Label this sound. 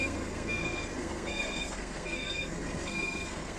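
forklift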